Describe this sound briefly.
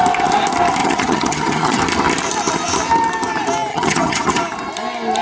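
Basketball game in a gym: voices calling out over the sounds of play.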